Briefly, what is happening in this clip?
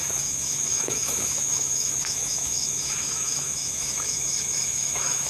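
Insects chirring steadily at a high pitch.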